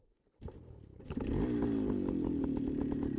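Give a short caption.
Voskhod 3M-01 motorcycle's single-cylinder two-stroke engine revving under load through mud and water, its pitch rising and falling with the throttle.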